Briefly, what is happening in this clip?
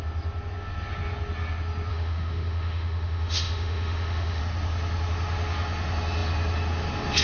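CSR SDA3 (U20) diesel locomotive running with a low, steady engine hum and some higher whining tones as it hauls a train of tank wagons, growing louder as it draws close and passes.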